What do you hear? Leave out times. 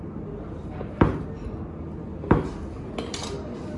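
Large kitchen knife cutting through a block of cheese.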